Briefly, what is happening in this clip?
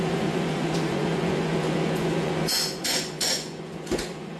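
Hammer blows on the wood strapping along the bottom of a cinderblock basement wall, knocking it loose. They come in three quick bursts of four or five strikes. A steady air-scrubber hum runs underneath.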